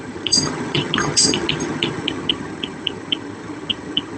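Stylus tapping and ticking on a tablet's glass screen during handwriting: a run of faint, quick, irregular ticks, with a few sharper clicks in the first second and a half.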